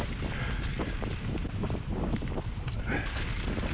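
Wind buffeting the microphone on a mountain bike moving fast down a dirt trail, with a steady run of knocks and rattles from the bike and its tyres over the rough ground.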